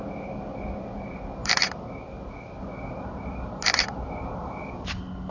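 DSLR camera shutter firing twice, about two seconds apart, each a sharp double click, followed by a couple of lighter clicks near the end. A faint, steady pulsing chirp of insects runs underneath.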